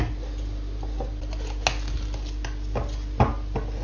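A few light knocks of glass beakers being handled and set down on a countertop, with rustles of plastic cling film, over a steady low hum.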